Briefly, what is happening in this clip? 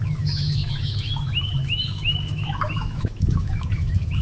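Shallow stream trickling over rocks, with birds chirping in quick runs of short downward-sliding notes.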